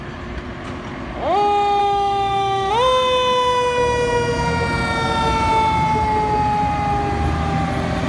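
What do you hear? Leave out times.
Fire apparatus sirens.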